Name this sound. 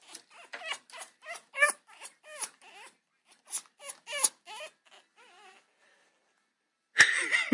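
parrot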